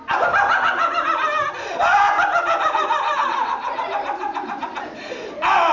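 Long, high-pitched laughter from a puppet character's voice, a rapid run of 'ha' pulses that goes on for several seconds, with a last loud burst near the end.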